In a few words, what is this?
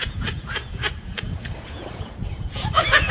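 laughter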